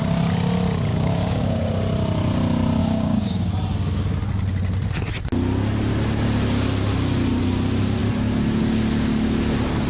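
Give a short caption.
ATV engine running.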